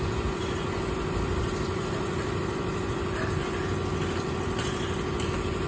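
Steady motor hum, one constant tone over a low rumble, unchanging throughout.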